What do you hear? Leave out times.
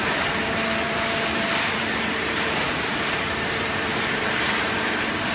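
Automatic horizontal hydraulic baler running: a steady machine noise with a constant hum from its hydraulic power unit.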